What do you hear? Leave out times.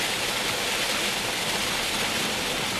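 Heavy rain on a moving car, heard from inside: a steady, dense hiss of rain and wet-road tyre noise.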